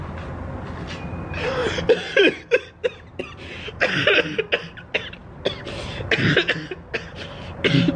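A man coughing in four separate bouts, roughly two seconds apart.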